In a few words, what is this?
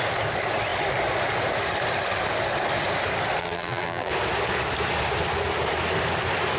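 ambient noise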